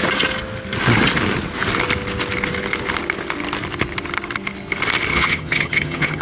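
Rustling and crackling of a tent blind's fabric being handled, with many scattered sharp clicks.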